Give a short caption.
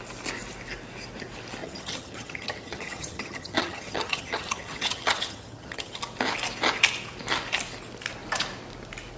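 Close-miked chewing of rice and red-braised lamb: a run of wet mouth clicks and smacks.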